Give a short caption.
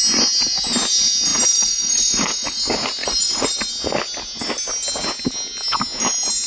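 Close-miked crunching and chewing of a small snack.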